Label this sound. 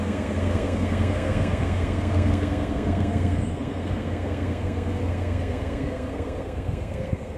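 diesel train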